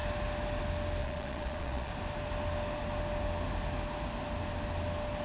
Niehl, Köln, Deutschland - pedestrian bridge, freighter passing
Köln Niehl, harbour area, on the pedestrian bridge. drones of a cargo ship passing nearby on the river Rhein.
(Sony PCM D50, DPA4060)
Cologne, Germany, 29 July 2013, 19:35